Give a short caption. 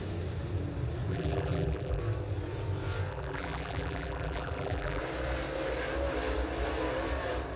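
Pack of dirt-track super late model race cars running around the oval, several V8 engines at once, their pitch rising and falling as they go through the turns.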